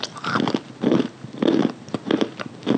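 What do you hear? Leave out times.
Close-miked biting and chewing of a dry, crumbly grey block: crisp crunches and crackles with each bite and chew.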